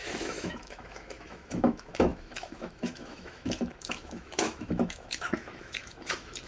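Close-miked eating sounds of two people eating by hand: wet chewing, clicky lip smacks and finger licking, with a short noisy burst right at the start.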